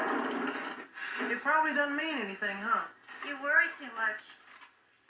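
Film soundtrack playing from a screen: a noisy rushing stretch, then a voice speaking in two short stretches, falling quiet near the end.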